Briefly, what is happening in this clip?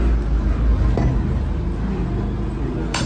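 Knife and cleaver striking a wooden chopping block while a chicken is cut up: a few sharp knocks.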